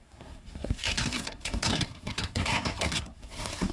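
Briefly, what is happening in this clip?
Hands rummaging through a packed cardboard box: an irregular run of rustles, scrapes and small knocks.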